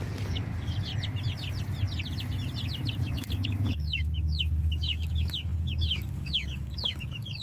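Bantam chicks peeping, a rapid stream of short, high, falling peeps several times a second, over a low background rumble that changes abruptly about three and a half seconds in.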